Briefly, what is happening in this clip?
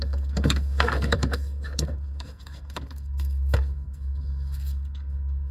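Irregular clicks and short rattles, like small hard objects being handled, over a steady low hum.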